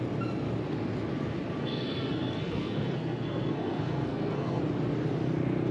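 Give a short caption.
Street traffic heard from a moving motorbike: a steady mix of motorbike and car engines and road noise.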